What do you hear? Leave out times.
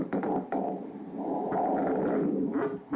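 Spectral Doppler audio from an ultrasound scanner: the rushing noise of blood flow sampled in a vascular mass, loud and coming in two long surges.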